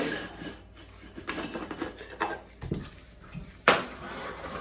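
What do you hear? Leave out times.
A Labrador puppy scuffling and rustling about on a tile floor.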